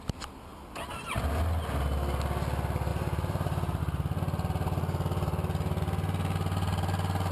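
Kawasaki Versys 650's parallel-twin engine being started: a couple of clicks, a brief whir of the starter, then the engine catches about a second in and settles into a steady idle.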